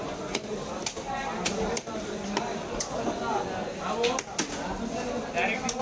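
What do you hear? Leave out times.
Heavy steel cleaver chopping through rohu fish on a wooden log chopping block: a string of sharp knocks at irregular intervals.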